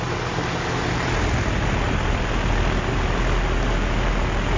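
2017 3.5-ton Rheem RP15 heat pump outdoor unit running in heat mode: a steady low hum under the rush of air from its condenser fan, driven by a Genteq fan motor. The sound grows louder about a second in.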